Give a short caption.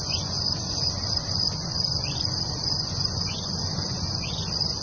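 Chorus of crickets trilling steadily at a high pitch.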